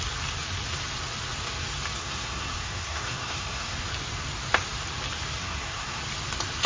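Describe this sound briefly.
Japchae noodles and vegetables frying in an oiled pan: a steady, soft sizzle.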